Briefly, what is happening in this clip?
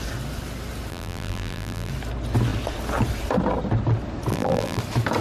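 Garden hose spray nozzle hissing onto potatoes in a plastic crate.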